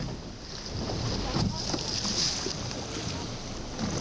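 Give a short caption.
Wind buffeting the microphone on a small boat at sea, over the boat's engine and the wash of water.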